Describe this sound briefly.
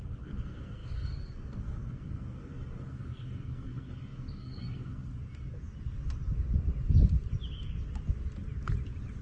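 Small electric boat motor humming steadily, most likely the bow trolling motor moving the bass boat slowly while it trolls.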